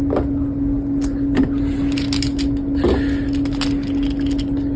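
Light plastic clicks and taps as a small Beyblade top and its string launcher are handled, the sharpest click about three seconds in, over a steady low hum.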